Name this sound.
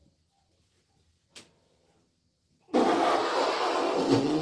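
nose blow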